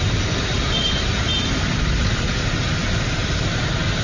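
Steady outdoor street ambience: a low rumble of road traffic, with two brief high chirps about a second in.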